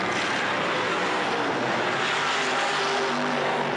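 Dirt-track sportsman race cars' engines running hard at racing speed as they pass, loud and steady, with several engine notes shifting in pitch.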